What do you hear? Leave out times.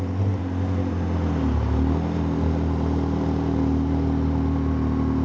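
Ferrari F360 Spider's V8 with an aftermarket sport exhaust.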